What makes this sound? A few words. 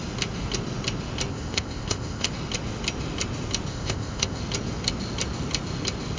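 clock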